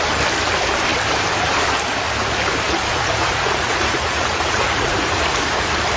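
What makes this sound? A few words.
nature ambience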